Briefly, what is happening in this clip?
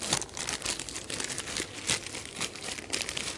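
Bubble-wrap packaging being handled and unwrapped: dense, irregular crinkling and crackling rustles.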